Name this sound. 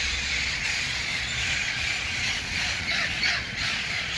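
parrot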